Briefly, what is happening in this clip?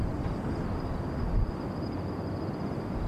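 Wind buffeting an outdoor microphone: an uneven low rumble that swells in gusts, with a steady high-pitched whine running under it.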